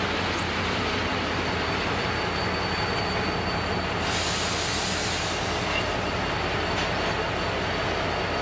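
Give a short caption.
V/Line A Class diesel-electric locomotive A66, a rebuilt bulldog-nose EMD, approaching and drawing alongside with its train.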